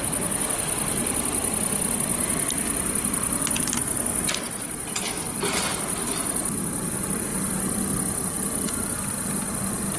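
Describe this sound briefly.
Crickets chirping steadily in a high, continuous band, with a low background rumble beneath.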